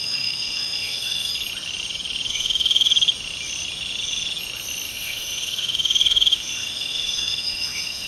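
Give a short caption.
Insects calling in a shrill, steady chorus.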